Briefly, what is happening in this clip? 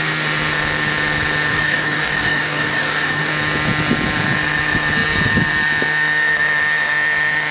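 Thunder Tiger .50-size nitro R/C helicopter running on the ground: its glow engine and spinning main rotor make a steady, high-pitched drone.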